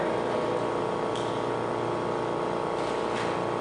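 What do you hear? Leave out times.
A steady mechanical hum at a constant level.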